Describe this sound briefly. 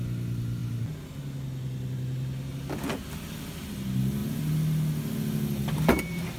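Infiniti G37 sedan's 3.7-litre V6 running at low revs as the car creeps up onto plastic drive-on ramps, its pitch stepping up and down.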